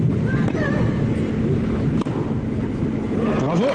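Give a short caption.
Grass-court tennis rally: sharp racket-on-ball strikes.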